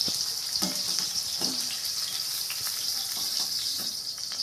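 Whole bitter gourds (karela) frying in hot oil in a steel pan: a steady sizzle with small crackles. The sizzle is strong because of the water still in the steamed, squeezed gourds.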